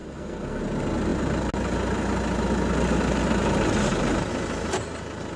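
Off-road 4x4 engine running close by, swelling in level and then easing off about four seconds in, with a single short click about four and a half seconds in.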